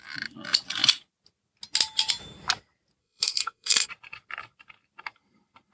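A hand crimping tool clicking and rattling as it is squeezed shut on a wire end, with the loudest clicks about three and a half seconds in. Light ticks follow as a small screwdriver works a screw terminal on the relay board.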